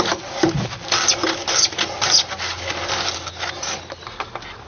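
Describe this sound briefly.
Irregular short plastic scrapes, rubs and clicks from PVC conduit and its fittings being handled and pushed into place.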